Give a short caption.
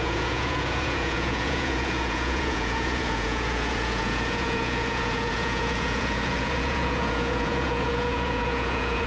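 Diesel engine of an LKT 81 Turbo forestry skidder running loud and steady under load as it drags oak logs.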